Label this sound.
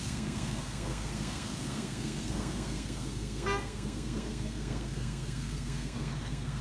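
truck engine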